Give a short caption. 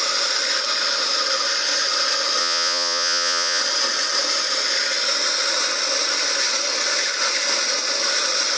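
Handheld gas torch burning with a steady hiss as its flame heats the copper suction pipe joint at a fridge compressor, soldering the pipe on.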